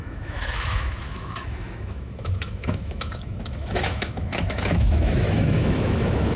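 A brief swish of a sheer curtain, then a quick run of sharp clicks and knocks from a balcony door being handled and opened, followed by a steady low rumble of wind and city noise out on the balcony.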